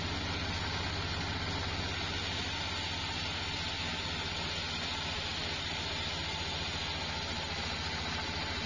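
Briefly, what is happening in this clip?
Engine-driven mobile band sawmill running steadily while its vertical band blade saws a sengon log lengthwise: a constant low engine hum under the even noise of the saw.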